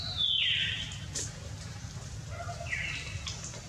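Animal calls: a high call sweeping downward in pitch just after the start, the loudest sound, then a fainter, shorter one about three seconds in, over a steady low rumble.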